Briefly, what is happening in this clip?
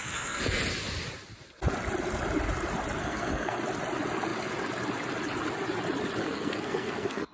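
Skis hissing over snow, growing louder as a skier comes down and passes.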